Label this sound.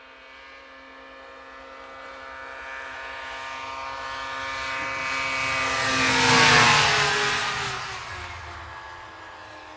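snowmobile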